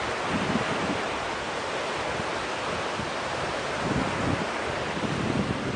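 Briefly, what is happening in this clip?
Ocean surf: small waves breaking and washing onto the beach in a continuous wash, with wind gusting on the microphone underneath.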